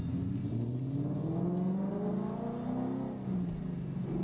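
2015 Mustang GT's 5.0 V8 with Stainless Works long-tube headers and X-pipe exhaust, heard from inside the cabin while accelerating: the exhaust note climbs steadily, holds, dips briefly about three and a half seconds in, then climbs again.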